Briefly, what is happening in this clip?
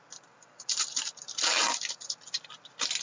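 Foil wrapper of an Upper Deck hockey card pack being torn open and crinkled by hand.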